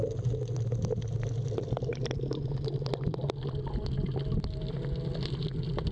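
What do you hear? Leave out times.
Underwater sound picked up by a camera in a waterproof housing.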